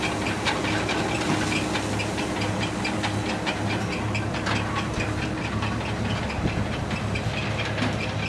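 Convey-All TC1020 portable belt conveyor running, driven by its three-phase electric motor: a steady mechanical hiss and hum with a rapid, irregular rattle of clicks from the belt and drive.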